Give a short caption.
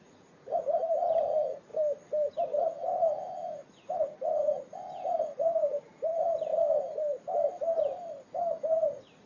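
Spotted dove cooing over and over, phrase after phrase with only a few short pauses. Faint high chirps repeat steadily behind the cooing.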